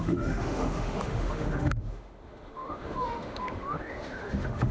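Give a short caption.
Double-bladed paddle strokes and water washing along an Emotion Guster sit-on-top kayak, with wind on the microphone.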